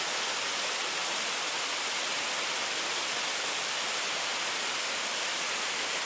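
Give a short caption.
Small waterfall cascading over rocks, a steady, loud rush of water, running high after rain.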